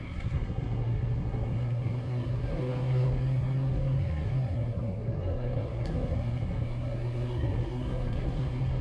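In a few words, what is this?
truck engine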